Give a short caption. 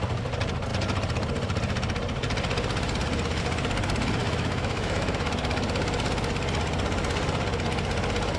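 Small engine of an outrigger fishing canoe running steadily while the boat is under way, with water rushing past the hull.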